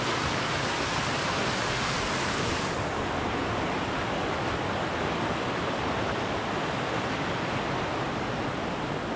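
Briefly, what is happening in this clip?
Mountain creek rushing over boulders and small cascades.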